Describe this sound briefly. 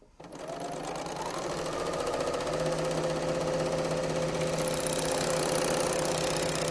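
Serger (overlocker) sewing a three-thread overlock seam through quilt fabric squares.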